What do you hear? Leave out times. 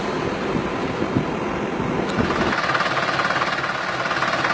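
An old vehicle's engine running with road noise while it is driven, heard from inside the cab.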